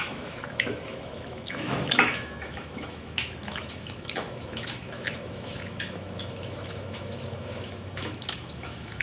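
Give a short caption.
A person eating rice and curry with their hand.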